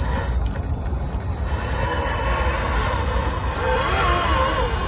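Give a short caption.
Electric motor and gearbox of a radio-controlled 6x6 Magirus Deutz scale trial truck whining as it crawls, the pitch wavering up and down with the throttle.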